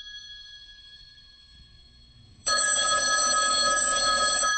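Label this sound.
telephone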